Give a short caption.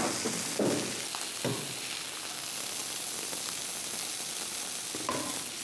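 Butter sizzling steadily in a frying pan as ribbons of carrot are stirred and tossed with a perforated spatula. Several short scrapes and clatters of the spatula against the pan break the sizzle.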